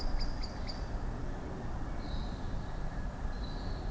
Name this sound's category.
Soundscapes > Nature